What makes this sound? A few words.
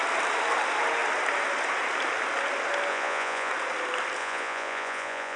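applause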